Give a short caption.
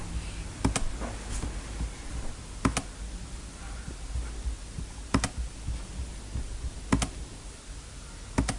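Computer mouse clicking.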